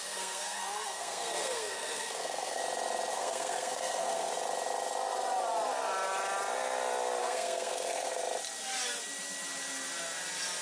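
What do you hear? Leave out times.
A motor revving up and down several times.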